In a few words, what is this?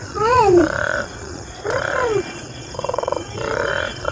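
frog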